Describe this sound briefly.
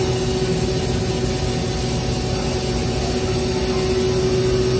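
Haas CNC mill machining an aluminium block under flood coolant.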